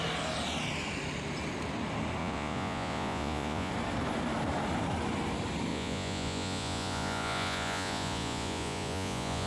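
City street traffic: a motor scooter goes past close by near the start, then other vehicles pass over a steady hum of traffic.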